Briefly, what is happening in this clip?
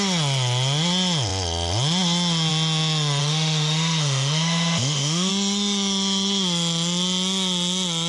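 Modified Makita/Dolmar 7900 79cc chainsaw cutting through very hard, dense red gum eucalyptus at full throttle.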